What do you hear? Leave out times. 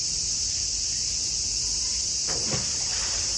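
Insects droning steadily in a high, even hiss.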